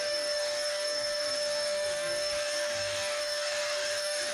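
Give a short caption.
Canister vacuum cleaner running steadily: a constant rush of air with a steady motor whine over it.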